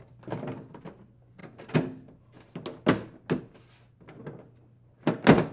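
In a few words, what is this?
microwave door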